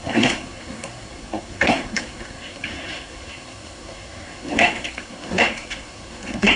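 Kitchen knife chopping a carrot into cubes on a plastic chopping board: about five sharp knocks of the blade against the board, at irregular intervals, the loudest about five seconds in.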